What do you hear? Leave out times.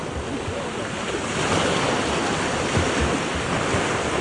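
Small Atlantic Ocean waves breaking and washing in over rocks at the shoreline, the surf swelling and fading as each wave comes in.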